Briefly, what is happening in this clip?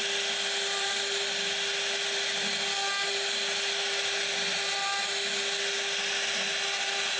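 CNC router spindle running at a steady, high whine while its bit carves into wood, with a continuous rough hiss of cutting. Higher tones rise out of the noise now and then as the bit's load changes.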